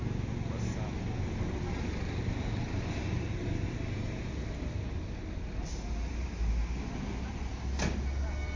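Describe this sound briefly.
Diesel coach bus engine idling with a steady low rumble, broken by a few sharp clicks.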